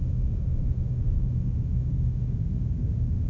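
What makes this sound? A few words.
wind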